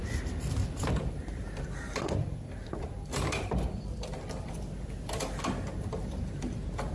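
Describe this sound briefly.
A series of scattered knocks and clunks, about half a dozen.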